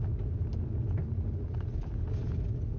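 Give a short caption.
Steady low rumble of road noise inside a car cabin as it drives over a gravel road, the tyres and a stiff sports suspension carrying the roughness of the surface into the car.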